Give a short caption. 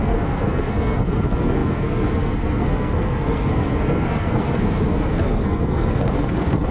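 Steady rush of wind on the microphone of a camera mounted on a racing bicycle at race speed, with road and tyre noise underneath.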